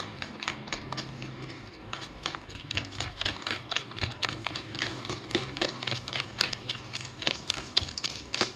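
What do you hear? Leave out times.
Wire balloon whisk beating egg whites by hand in a stainless steel bowl, the wires clicking rapidly and steadily against the metal.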